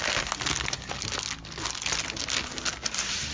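Clear plastic packaging crinkling as it is handled and a cardstock sticker sheet is slid out of it. It makes a run of irregular crackles, busiest in the first half.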